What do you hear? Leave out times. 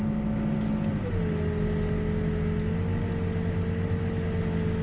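New Holland backhoe's diesel engine running steadily, heard from the operator's cab.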